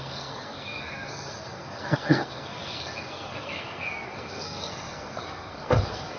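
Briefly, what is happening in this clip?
Several birds singing and calling, with a couple of fast high trills, over a steady outdoor hiss.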